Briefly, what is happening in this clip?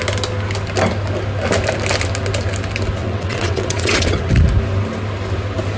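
Plastic food packets crinkling and rustling as they are pressed down into a glass bowl, with scattered sharp clicks and taps. A steady low hum runs underneath.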